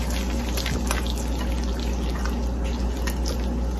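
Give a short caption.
Beer batter being stirred in a bowl: faint, wet stirring with scattered soft clicks of the utensil against the bowl, over a steady low hum.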